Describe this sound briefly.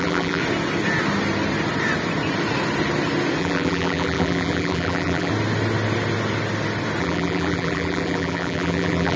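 Heavy earth-moving machine's engine running steadily, a low even hum with constant background noise.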